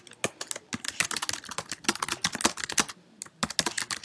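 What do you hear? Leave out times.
Typing on a computer keyboard: fast runs of key clicks in four spells, with short pauses between them.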